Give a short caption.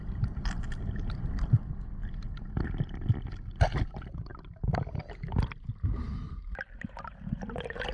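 Underwater water noise as picked up by a submerged camera: continuous gurgling and sloshing with many short clicks and knocks, swelling in a few bursts of bubbling.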